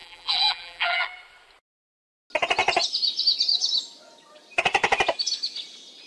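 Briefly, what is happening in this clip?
Flock of flamingos giving short, goose-like honking calls in a broken series through the first two thirds.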